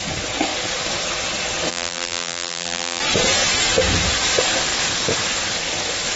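Chopped bottle gourd sizzling as it fries in hot oil in an aluminium wok, getting louder about one and a half seconds in, with a few light taps of the spatula against the pan.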